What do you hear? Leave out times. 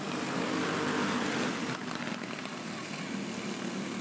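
Racing go-kart engines running hard as karts race past on the track, loud and close.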